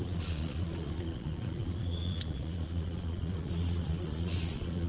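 Insects calling: a steady high-pitched buzz, with shorter tones a little higher and lower cutting in every second or two, over a low steady rumble. One sharp click about two and a half seconds in.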